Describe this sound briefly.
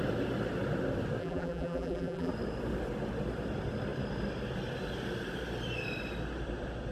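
Busan Metro Line 1 subway train pulling into an underground station. A rumble swells as it approaches.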